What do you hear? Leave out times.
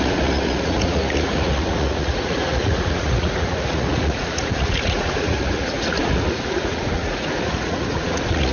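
Flowing river water, a steady rushing.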